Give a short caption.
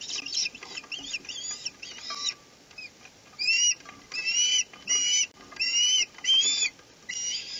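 Osprey calling at the nest.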